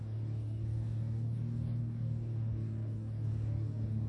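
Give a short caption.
Sea-Doo RXT jet ski engine running at a steady cruising speed, a constant low drone, with water rushing under the hull as it moves through floodwater.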